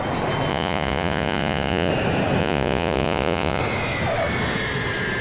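Twin-engine jet airliner flying low overhead on its landing approach: a steady loud engine rush with a high whine that slowly falls in pitch.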